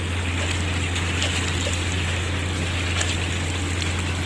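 Pool water trickling and lapping as an American Akita paddles across a swimming pool, over a steady low hum.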